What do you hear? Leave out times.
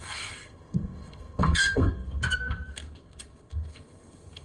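Handling sounds of hand screen-printing work.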